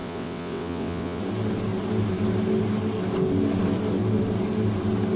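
Waterfall rushing steadily, a loud hiss over a low rumble. A few sharp knocks come near the end.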